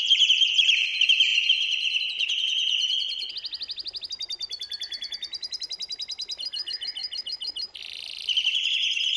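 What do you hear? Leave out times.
Caged kinoi songbird singing.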